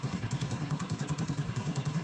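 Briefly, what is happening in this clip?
Drift cart's small go-kart engine idling steadily with a fast, even putter.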